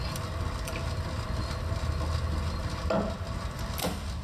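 Walker Turner 20-inch drill press with its 3/4 hp three-phase motor running, a low steady hum with quiet bearings in good shape. Two sharp clacks about three and four seconds in come from the feed handle and the control buttons being worked.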